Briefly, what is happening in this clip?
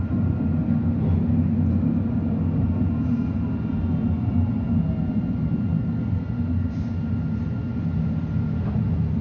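Tram running, heard from inside the passenger car: a steady low rumble with a thin whine that glides up and down in pitch as it speeds up and slows, and a few sharp clicks.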